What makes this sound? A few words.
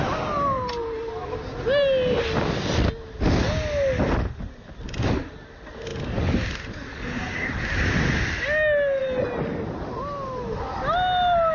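child voice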